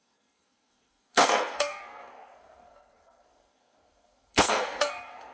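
Two shots from a Rock Island Armory M206 .38 Special snub-nose revolver, fired double action about three seconds apart. Each shot is followed a split second later by the clang of a steel target being hit, which rings on and fades.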